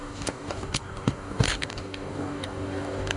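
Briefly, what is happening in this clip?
Flat pry bar clicking, clinking and scraping against roofing nails and gritty asphalt shingles as the nails are pried out from under the shingles, in irregular short strokes.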